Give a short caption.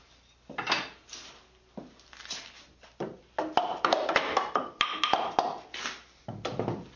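Wooden knocks and clatter of tools and parts being handled as a turned mallet is freed from a wooden treadle lathe.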